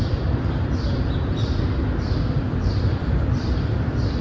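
Steady low rumble of a large indoor arena hall. Over it, a faint high falling chirp repeats evenly, about three every two seconds.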